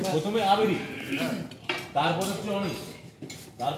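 People talking on a film set, with light clinking sounds among the voices.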